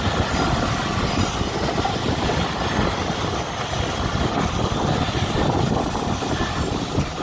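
Freight train of double-stack container cars rolling past on a curve, a steady low rumble of wheels on the rails.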